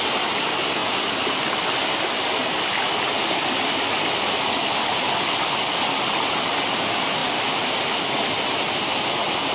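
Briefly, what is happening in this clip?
Mountain stream and waterfall rushing steadily.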